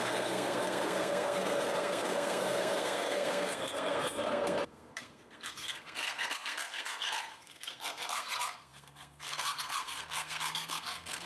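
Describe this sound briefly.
Pedestal drill driving a 35 mm hole saw through a steel plate for a test hole.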